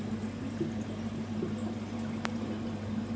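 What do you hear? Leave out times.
Aquarium air-driven sponge filter bubbling steadily, over a constant low hum.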